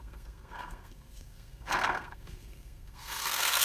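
Rusty tinplate toy parts being handled and scraped: a couple of short scrapes in the first half, then a longer, louder scrape of metal rubbing on the workbench from about three seconds in, stopping just before the end.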